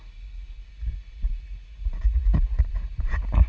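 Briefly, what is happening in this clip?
Wind buffeting and rustling on the camera's microphone in gusts.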